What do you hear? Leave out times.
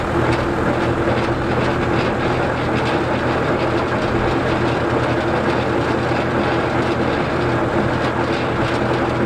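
Ford farm tractor's engine running at low speed, its PTO turning the Bush Hog 305 rotary cutter's gearbox and stump-jumper pan with the blades off: a steady mechanical run with a continuous rattle from the cutter.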